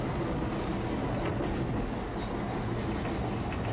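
Tosaden streetcar running along its track, heard from inside the car: a steady rumble of wheels and motor with a few faint clicks.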